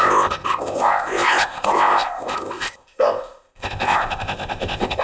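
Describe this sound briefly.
Dogs barking in fast, repeated runs. Several separate recordings are cut together, with short silent breaks between them.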